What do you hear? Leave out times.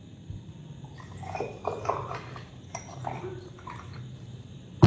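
Tableware being handled during a meal: a glass and a plate clinking and knocking. There are a handful of separate sharp clinks.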